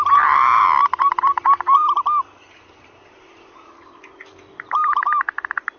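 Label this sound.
zebra dove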